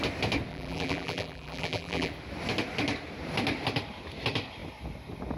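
Meitetsu 1000 series electric train passing close by at speed: a steady rumble, with wheels clacking in pairs over the rail joints about once a second. It grows thinner near the end as the train draws away.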